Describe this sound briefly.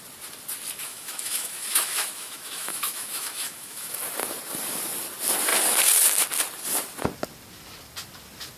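Pet rats moving about the cage floor, rustling and scratching in the hay and bedding.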